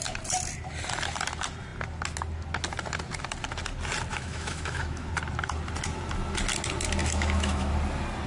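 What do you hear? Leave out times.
Plastic sweet pouch crinkling and crackling in the hands, with irregular sharp crackles, as it is cut open with scissors.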